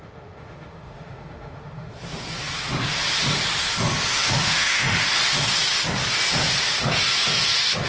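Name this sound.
steam locomotive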